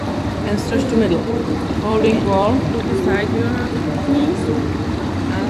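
Water lapping and splashing in an indoor swimming pool as a person's legs are moved through it, with brief indistinct voices.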